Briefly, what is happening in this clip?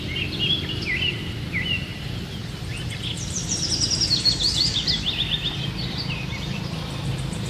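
Forest ambience: birds calling in repeated short chirping phrases, several of them falling in pitch, over a steady low background rumble.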